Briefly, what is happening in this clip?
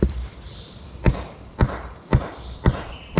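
Hammering on wood.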